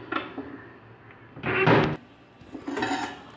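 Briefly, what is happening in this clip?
A glass baking dish clattering against a microwave oven as it is handled and slid inside: a series of knocks and clunks.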